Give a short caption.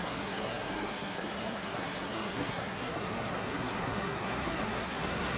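River water pouring over a low-head dam's spillway: a steady, even rush of falling whitewater.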